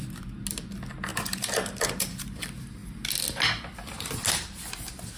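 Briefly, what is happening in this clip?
Scattered clicks, taps and scrapes of a small screwdriver and a plastic pry tool on a laptop's metal touchpad bracket and plastic palm rest.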